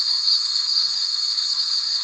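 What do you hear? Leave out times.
White noise: a continuous, unchanging hiss, bright and high-pitched, with almost nothing low in it.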